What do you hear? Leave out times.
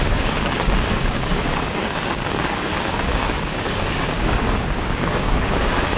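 Heavy rain pouring onto floodwater, a steady dense hiss.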